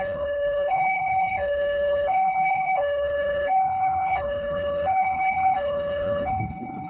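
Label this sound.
crossing siren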